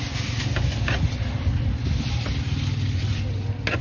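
A steady low engine rumble, with a few light clicks and scrapes as a knife works along a yellowfin tuna's backbone.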